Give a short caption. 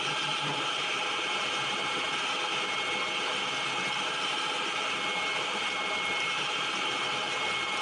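Manual metal lathe running steadily, its chuck spinning a square steel plate while a boring bar works in the bore.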